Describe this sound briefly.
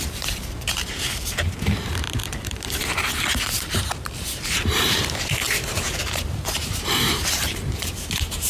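A small cardboard trading-card box being torn open by hand.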